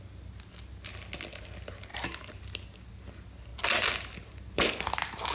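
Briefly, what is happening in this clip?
Beads, glitter and cut plastic straw pieces being tipped from small plastic containers into glass dishes, with the containers handled and opened: irregular bursts of rattling, clinking and rustling separated by quiet gaps.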